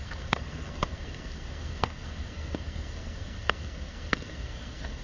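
Steady hiss of cold rain mixed with sleet, with half a dozen sharp, irregular ticks of drops striking close by.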